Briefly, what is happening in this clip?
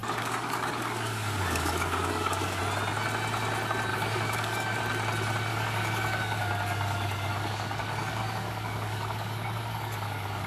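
Diesel engines of a Komatsu D31P bulldozer and a stuck dump truck running under load while the truck is pushed free.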